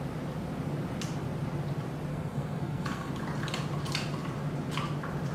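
Handled set of plastic measuring cups on a ring, clicking and rattling lightly a few times, over a steady low hum.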